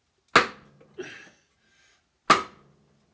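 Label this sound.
hammer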